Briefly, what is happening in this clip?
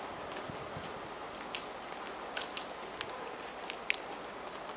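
Steady even hum of a standing Taiwan Railways EMU3000 electric train, its air-conditioning and auxiliary equipment running, with scattered sharp clicks throughout.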